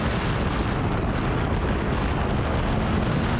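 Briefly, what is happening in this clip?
Motorcycle riding at speed: wind buffeting the microphone over the steady drone of the engine.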